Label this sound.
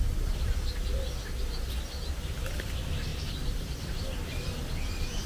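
magpie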